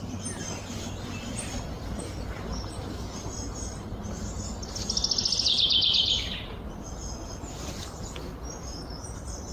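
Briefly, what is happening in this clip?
Outdoor ambience of birds calling and insects.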